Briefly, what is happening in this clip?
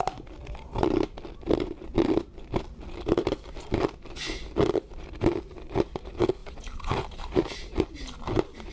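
Hard clear ice being bitten and chewed, a dense run of sharp cracks and crunches as the chunks break between the teeth.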